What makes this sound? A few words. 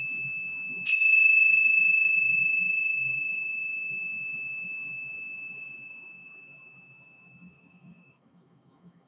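chime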